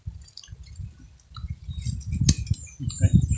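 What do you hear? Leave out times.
Close mouth sounds of someone eating a ripe star apple.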